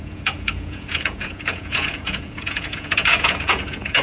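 Irregular light plastic clicks and knocks as a replacement pickup roller is pushed onto its shaft and tugged to check it is secure inside the paper-tray cavity of an HP LaserJet M712/M725. The clicks crowd together near the end, with one sharper click a little after four seconds.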